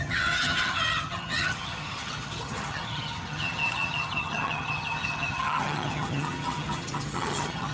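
Chickens clucking and calling, with a quick run of about ten high chirps in the middle.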